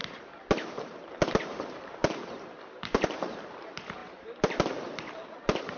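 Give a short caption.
Professional Firebase multi-shot fireworks cake firing.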